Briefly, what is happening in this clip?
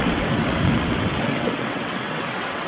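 City street traffic noise: a steady hiss and rumble of cars and buses on the road.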